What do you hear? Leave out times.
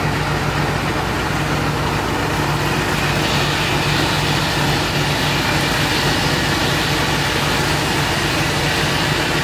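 Petrol engine of a Peterson automated swingblade sawmill running.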